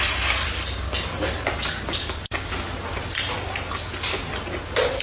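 A person chewing a big mouthful of egg fried rice with preserved vegetables close to the microphone, with irregular mouth clicks a few times a second.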